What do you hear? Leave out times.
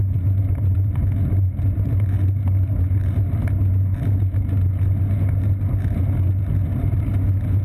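Loud, steady low rumble of wind and road vibration picked up by a seat-post-mounted GoPro Hero 2 in its housing as the bicycle rolls along pavement.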